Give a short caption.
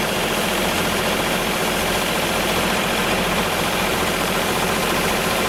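John Deere garden tractor running steadily while its front-mounted 60-inch heavy-duty rotary broom spins, sweeping snow and throwing it aside in an even hiss.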